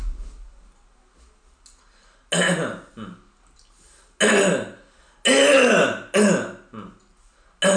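A man clearing his throat and coughing repeatedly in short, rough bursts, starting about two seconds in, the longest about five and a half seconds in.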